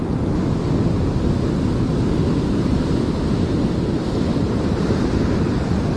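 Surf breaking and washing in over rocks and sand, a steady rushing noise, with wind rumbling on the microphone.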